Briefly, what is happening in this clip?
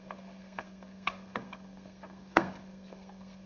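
Scattered clicks and knocks of tools and metal parts as the screws of a vacuum solenoid valve block are fastened in a car's engine bay.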